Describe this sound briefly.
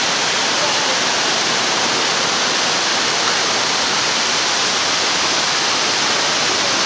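Rushing floodwater and heavy rain: a loud, steady, unbroken rush of water.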